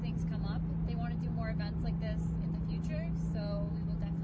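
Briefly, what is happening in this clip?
Loud, steady road and engine drone inside a 2017 Nissan 370Z's cabin at highway speed, with a constant low hum from its V6 and drivetrain; a woman talks over it throughout.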